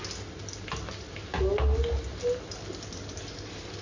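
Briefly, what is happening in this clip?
Egg frying in a pan.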